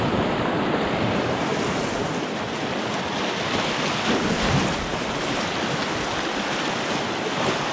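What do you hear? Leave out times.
Fast, muddy creek in flood rushing and splashing through riffles and small wave trains, heard close up from a stand-up paddleboard riding down it. The water noise is steady throughout.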